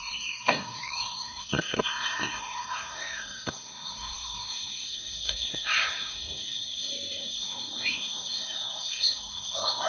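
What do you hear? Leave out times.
Village roosters crowing several times.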